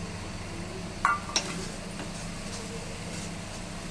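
Metal spatula stirring and scraping mashed snake gourd in a kadai, with two sharp clinks of the spatula against the pan a little over a second in. A steady low hum runs underneath.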